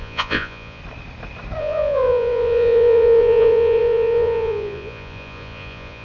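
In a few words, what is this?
dog howl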